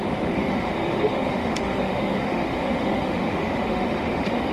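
Steady running hiss and hum of a parked car, heard from inside the cabin, with a couple of faint clicks.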